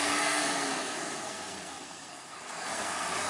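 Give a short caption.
Road vehicles passing one after another.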